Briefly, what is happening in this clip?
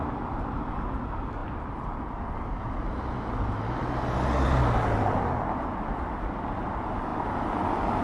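Street traffic: several cars passing one after another, each swelling and fading away, over a steady background hum of the city.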